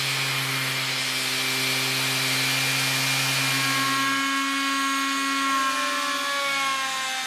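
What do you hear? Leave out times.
Electric orbital sander running steadily and sanding plywood edges, a hum with a rushing grit sound.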